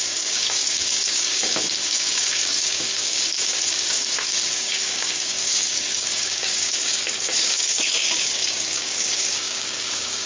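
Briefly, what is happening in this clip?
Salmon fillets frying in hot oil in a pan.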